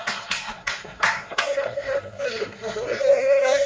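Two people wrestling on a sofa: several sharp hand smacks in the first second and a half, then a long, drawn-out high-pitched vocal cry that wavers slightly in pitch, with laughter around it.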